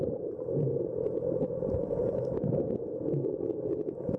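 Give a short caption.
Boat engine heard underwater: a loud, steady hum with a few held tones and occasional short knocks.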